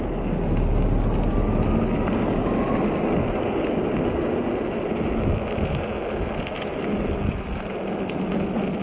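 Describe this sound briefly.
Wind buffeting the microphone over the rolling of a 48V fat-tyre e-bike on pavement: a steady rushing noise with a deep rumble.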